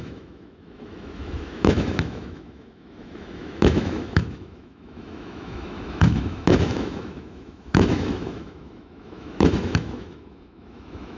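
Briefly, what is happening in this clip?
Aerial fireworks display.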